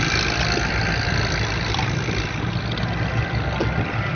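Tractor engine running steadily at a distance, a low continuous drone.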